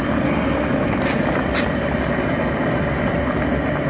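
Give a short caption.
Propane outdoor burner running steadily under an aluminium stockpot of boiling shrimp, corn and potatoes. A few light clicks come as the pot lid is lifted off.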